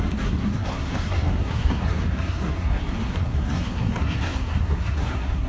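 Passenger train running along the track, heard from an open door: a steady, loud rumble with the wheels knocking over the rails at irregular intervals.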